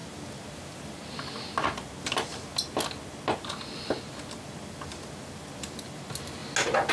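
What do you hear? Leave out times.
Sharp clicks and taps as a laptop's bottom cover is pressed down around its edges and its clips snap into place, in two bursts of several clicks.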